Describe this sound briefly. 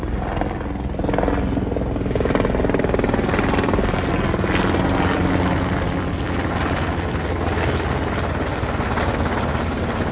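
Helicopter flying low overhead.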